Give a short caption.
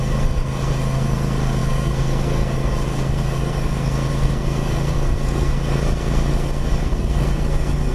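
Triumph Speed Twin 1200's 1200cc parallel-twin engine running steadily through its stock exhaust.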